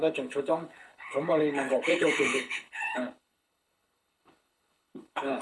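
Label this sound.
rooster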